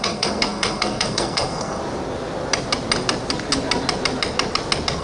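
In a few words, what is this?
hand tool tapping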